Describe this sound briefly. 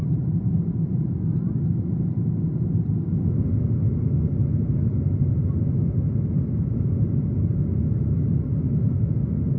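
Steady low cabin noise of a Boeing 777-200ER in cruise, from its engines and the airflow over the fuselage.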